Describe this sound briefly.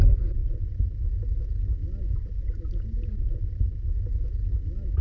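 Muffled rumble and water movement heard through a camera held underwater.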